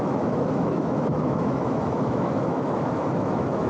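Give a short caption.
Miniature railway carriages rolling along the track with a steady rumble and clatter.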